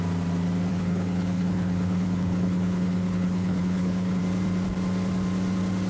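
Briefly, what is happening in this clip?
Tow boat's engine opening up from low revs.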